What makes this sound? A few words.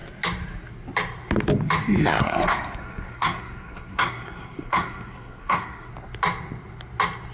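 metronome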